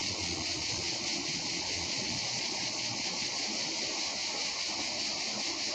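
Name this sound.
insects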